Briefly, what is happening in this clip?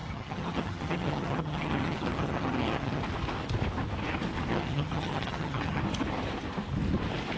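Mountain bike riding down a rough trail: wind rushing and buffeting on the camera microphone, with the rattle and crackle of the bike and tyres over the ground.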